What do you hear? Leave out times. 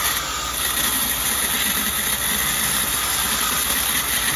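Belt grinder running with a steel tube held against its narrow abrasive belt.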